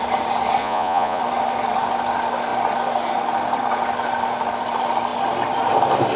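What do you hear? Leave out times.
LG WD12596 front-loading washing machine running a rinse-only program.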